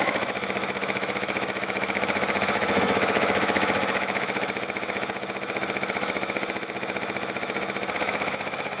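Juki TL-2010Q semi-industrial straight-stitch sewing machine running at speed, a rapid, even clatter of the needle and mechanism as it free-motion quilts with the feed dogs lowered.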